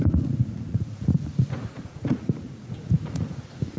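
Handheld microphone being handled on its stand, picked up through the microphone itself: a sharp knock at the start, then irregular low thumps and rumbles with a few small knocks.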